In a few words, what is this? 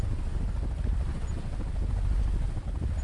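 ship horn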